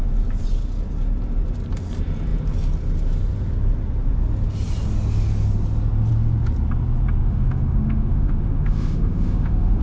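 Cabin sound of a 2024 Ford Super Duty pickup driving in town, with its 6.8-litre gas V8 droning steadily. The engine note grows stronger past the middle as the truck speeds up again, with faint ticks near the end.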